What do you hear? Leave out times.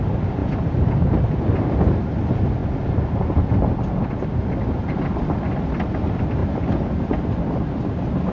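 A vehicle driving on a dirt and gravel road: a steady rumble of tyres and engine, with scattered light ticks.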